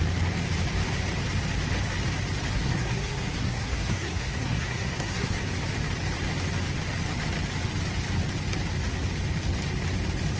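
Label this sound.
truck engine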